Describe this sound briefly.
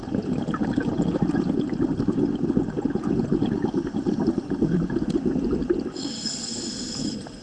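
A scuba diver breathing through a regulator underwater.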